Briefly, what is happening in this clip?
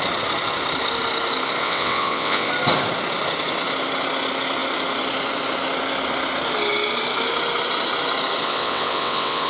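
Roll-off container truck's diesel engine idling steadily while its tarping arm swings a tarp over the loaded container.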